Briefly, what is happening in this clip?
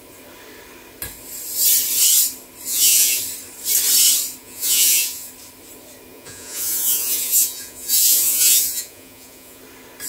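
Light strokes of a Victorinox Chinese cleaver's edge across a sharpening stone, under only the knife's own weight, putting on a micro bevel at about 15 degrees.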